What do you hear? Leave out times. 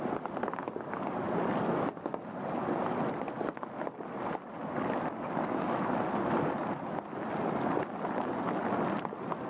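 Steady rain falling through the tree canopy, with many close drops tapping sharply and irregularly on leaves and the wet path.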